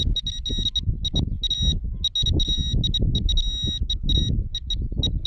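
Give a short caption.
A handheld metal-detecting pinpointer beeping in one high tone: quick broken pulses run together into longer stretches. This is the sign that it is close to buried metal in the hole. Low rustling and scraping runs underneath.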